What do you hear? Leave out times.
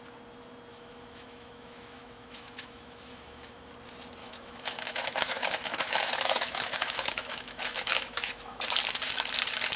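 Thin paper crinkling and rustling as it is folded and rolled around a tortilla wrap.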